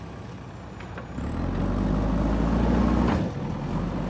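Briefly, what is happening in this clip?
JCB 3DX backhoe loader's diesel engine working hard as the front loader pushes and lifts soil. The engine note drops back briefly several times and climbs again.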